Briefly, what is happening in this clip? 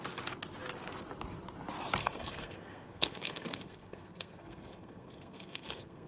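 Folded paper leaflet rustling and crinkling as it is handled and unfolded, with scattered small clicks and taps.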